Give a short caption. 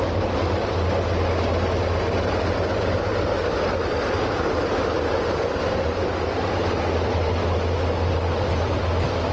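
CFR 060-DA (LDE2100) diesel-electric locomotive's Sulzer engine running with a steady low hum as it moves slowly.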